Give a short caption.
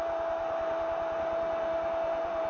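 A football commentator's long drawn-out goal cry, "gooool", over a cheering stadium crowd.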